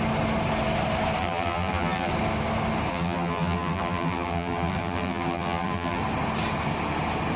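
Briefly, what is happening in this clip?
Asphalt paver's engine running steadily while it lays bitumen, with a few faint clicks and scrapes from shovels.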